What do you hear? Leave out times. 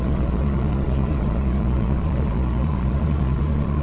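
LiAZ-677MB bus engine running steadily.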